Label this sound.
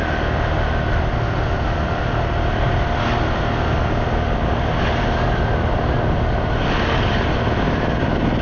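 vehicle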